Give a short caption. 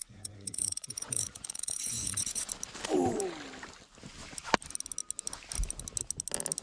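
Spinning reel being cranked to retrieve a spoon, its gears and bail whirring with fine rapid clicking, in uneven spells that stop and start.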